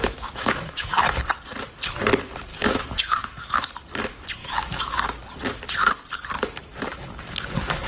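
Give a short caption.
A person biting and chewing a white, compacted chunk of crushed ice: many crisp crunches and crackles in quick succession.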